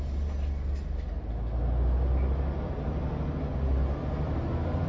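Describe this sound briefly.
Scania N94UD double-decker bus heard from inside the lower deck while it drives: the engine's low rumble swells and falls repeatedly as the bus pulls and changes gear, with rising and falling whines over it.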